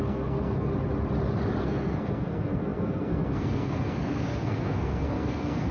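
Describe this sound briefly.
Passenger boat under way: its engine running steadily under the rush of water churning along the hull, with wind buffeting the microphone.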